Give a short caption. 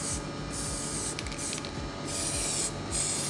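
Aerosol spray can hissing onto a bowl turning on a wood lathe: four short squirts.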